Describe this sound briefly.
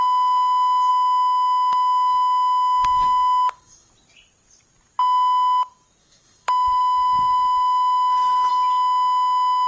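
Steady high-pitched censor bleep tone. It sounds in five long stretches separated by short gaps.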